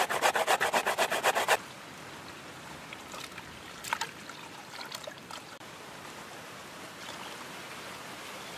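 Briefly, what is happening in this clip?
Coconut being grated by hand on a metal box grater into a metal pot.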